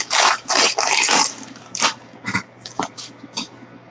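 Foil wrapper of a Panini Luxe basketball card pack crinkling as it is torn open, dense for about the first second and a half, then a few light rustles and ticks as the cards are pulled out.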